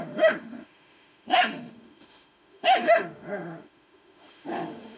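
Nine-week-old puppy barking at a broom she feels threatened by. There are five short, sharp barks, mostly in quick pairs, then a longer, lower bark near the end.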